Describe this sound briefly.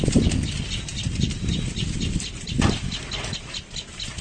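A cooking fire being lit: dry kindling crackling with a fast run of small pops, and a couple of knocks as wood is handled.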